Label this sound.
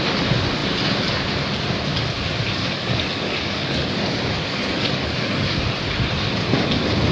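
rain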